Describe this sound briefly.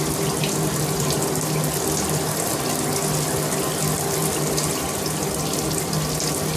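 Shower faucet running steadily, water pouring in an even, unbroken stream, with a faint steady hum underneath.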